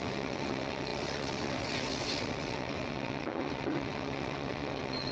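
Diesel construction machinery running steadily, with an excavator at work. Two sharp knocks come about half a second apart a little past halfway.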